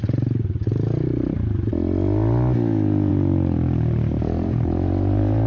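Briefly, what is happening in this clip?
Apollo RFZ pit bike's single-cylinder four-stroke engine running under way, the revs rising and falling with the throttle over rough ground, with rattling from the bike.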